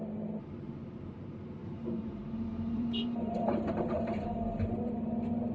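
John Deere 350D excavator's diesel engine and hydraulics running under load, heard inside the cab. From about three seconds in comes a clatter of rocks and dirt as the bucket dumps pit run into a dump truck's box.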